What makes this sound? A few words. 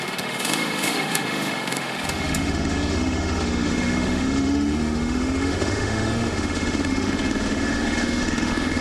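motorcycle engine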